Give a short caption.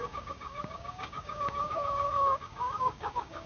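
Chickens clucking in short bursts.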